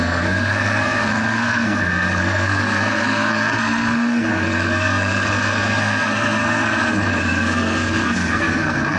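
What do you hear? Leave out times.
Renault 5 GT Turbo's tuned 1.4-litre turbocharged four-cylinder engine, about 220 hp, heard from inside the cabin while the car is driven hard on track. The revs climb and drop again and again through gear changes.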